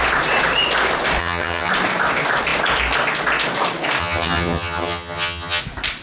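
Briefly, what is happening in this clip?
Audience applauding, many people clapping at once.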